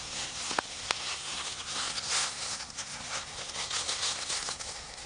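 Dry fallen leaves rustling and crackling as puppies run and tumble through them, with two short clicks about a second in.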